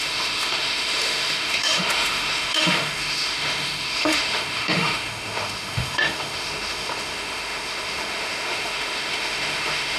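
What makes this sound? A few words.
frying pan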